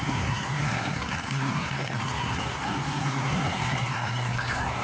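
A large engine running steadily, its low hum wavering a little in pitch, over a haze of outdoor crowd noise.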